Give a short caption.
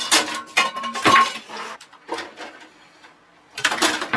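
Several short, irregular bursts of clattering and scuffling, as a cat jumps at a computer tower and scrabbles against its case.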